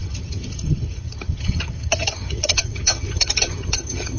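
Sharp metallic clicking, a few clicks a second from about two seconds in, from a socket wrench working the flywheel bolts of an Isuzu 4JB1 diesel engine.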